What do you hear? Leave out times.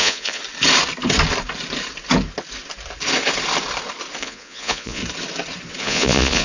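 John Deere 35G excavator's diesel engine being started.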